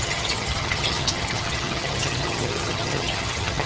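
Masala-coated surmai (king mackerel) steaks frying in hot oil in a pan: a steady sizzling and bubbling, scattered with small crackling pops.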